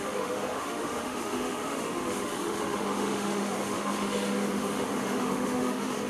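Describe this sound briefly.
Steam locomotive No. 207 turning slowly on a railway turntable: a steady mechanical hum in two tones that swell and fade, over a constant hiss.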